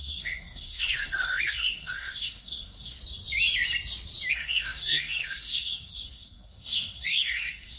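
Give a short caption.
Cockatiels chirping and calling in a near-continuous stream of short notes that bend up and down in pitch.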